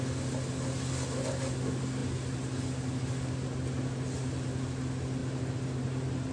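A steady low machine hum, with the faint scrape of a wooden spoon stirring onion masala in a steel pot.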